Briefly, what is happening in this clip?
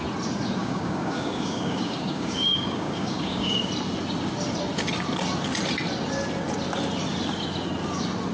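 A bird chirping.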